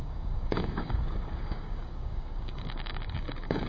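Aerial firework shells bursting: two sharp bangs about three seconds apart, the first about a second in, with faint crackling between them. A low rumble runs underneath.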